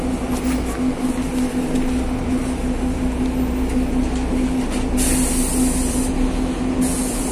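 City bus engine running steadily, heard from inside the cabin, with a constant low drone and a steady hum. Two bursts of high hiss, each about a second long, come in the second half.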